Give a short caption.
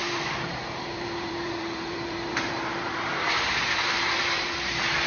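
Wet-and-dry drum vacuum cleaner running steadily, its floor wand sucking shampoo foam and water out of a carpet.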